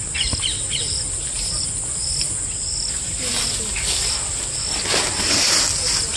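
Steady high-pitched drone of crickets, with a short chirp repeating about twice a second. Brief rustles of grass shortly after the start and again about five and a half seconds in.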